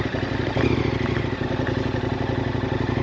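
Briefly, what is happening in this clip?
The 2018 KTM 1090 Adventure R's 1,050 cc LC8 V-twin engine running steadily as the bike is ridden.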